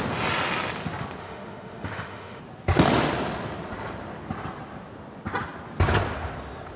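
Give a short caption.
Aerial firework shells bursting overhead.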